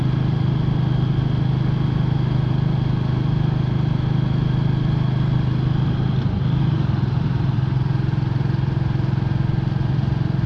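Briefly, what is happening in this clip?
Royal Enfield 350 motorcycle's single-cylinder engine running on the road, with the steady rush of riding noise.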